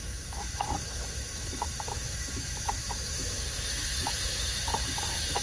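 Compressed air hissing steadily from a leak-down test on a cylinder of a Porsche GT3 race engine, air heard leaking past the piston into the crankcase as blow-by. The hiss grows louder from about halfway through. A sharp light click comes just over half a second in, with a few fainter ones after.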